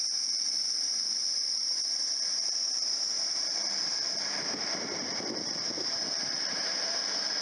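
Grand Central Class 180 diesel multiple unit pulling away from the platform, its diesel engines running under power. A steady high-pitched whine sits over the train noise, and a rougher rumble comes in about halfway through.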